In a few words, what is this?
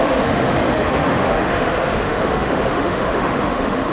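loader engine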